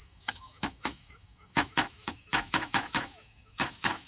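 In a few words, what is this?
chopping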